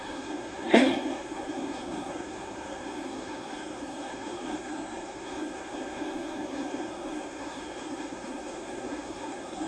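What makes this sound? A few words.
background noise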